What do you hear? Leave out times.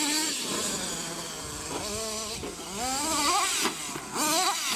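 Small nitro engine of a radio-controlled monster truck revving up and down in short bursts, its pitch rising and falling again and again as the throttle is worked.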